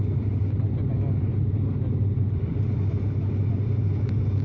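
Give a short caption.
Airliner cabin noise in flight: a loud, steady drone of engines and airflow with a strong low hum.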